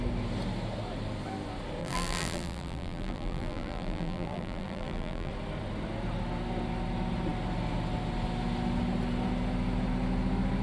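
Concrete mixer truck's CAT C13 diesel engine running at low speed, heard from inside the cab as the truck creeps forward, with a short air-brake hiss about one and a half seconds in. The engine note rises slowly toward the end as the truck pulls ahead.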